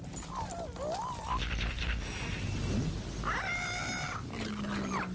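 Pet animals calling: a wavering, whistle-like call that dips and rises again about half a second to a second in, a longer, fuller call about three and a half seconds in, and short falling calls near the end, over a soft low rumble.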